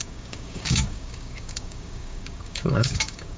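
Small clicks of a tool working at the C-clip on the back of a euro cylinder lock's plug, with one sharp click about half a second in, as the clip is being pried off.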